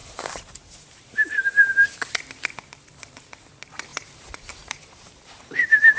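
A person whistling two short, steady notes: one about a second in, and one near the end with a slight warble.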